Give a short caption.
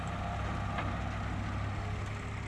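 Diesel engines of a Hitachi EX100 wheeled excavator and a farm tractor running steadily as the excavator digs and swings loads of soil.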